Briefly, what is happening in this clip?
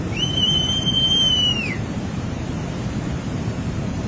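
Steady low rushing roar of a flash flood carrying mud and boulders down a mountain stream. Two high whistles sound over it.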